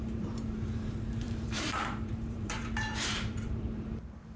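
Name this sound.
solar panel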